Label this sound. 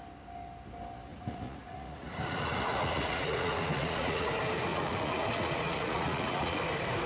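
train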